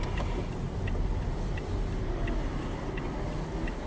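Car's turn-signal indicator clicking steadily, about three clicks a second, over a low engine and cabin rumble while the car idles at a stop.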